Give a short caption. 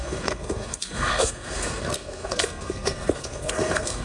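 Close-up eating sounds: wet chewing and lip smacks on soft cream cake. A plastic fork cuts into the cake and scrapes against its paper box.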